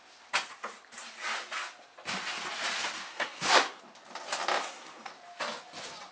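A cardboard shipping box being handled: a flat cardboard sheet laid into it and pressed down against the flaps, with scraping, rustling and knocks. A sharp knock comes about half a second in, and the loudest scrape about three and a half seconds in.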